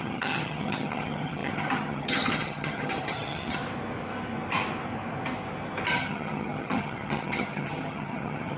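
Scattered light clicks and taps, about five over several seconds and the first the loudest, as the metal parts of a disassembled electric iron's soleplate assembly and its thermostat control rod are handled.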